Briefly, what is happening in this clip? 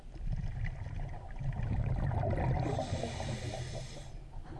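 Underwater breathing of a scuba diver on a regulator: short hissing bursts, and loud rushes of exhaled bubbles with gurgling.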